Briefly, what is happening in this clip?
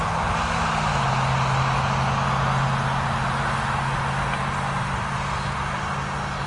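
Road traffic passing.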